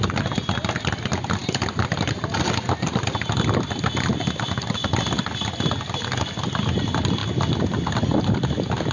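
Many basketballs being dribbled at once on a hard court: a dense, irregular patter of overlapping bounces that never lets up.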